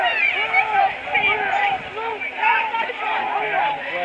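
Spectators at a football game talking and shouting over one another, a steady babble of many voices with no single voice standing out.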